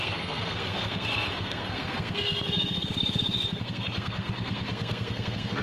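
Street traffic with a motorcycle or scooter engine running close by. Its low rumble turns into a fast, even pulsing from about halfway through, and a brief high steady tone sounds near the middle.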